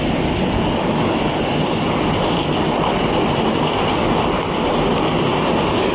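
Rain pouring down steadily, an even hiss.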